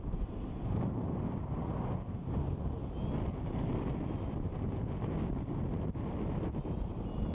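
Rushing wind on the microphone of a camera on a paraglider in flight, loud and buffeting in gusts.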